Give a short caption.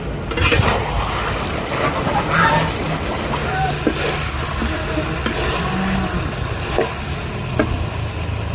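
Metal ladle stirring chicken pieces in a large steel wok, with the chicken sizzling. The ladle scrapes the pan and now and then knocks sharply against its metal rim.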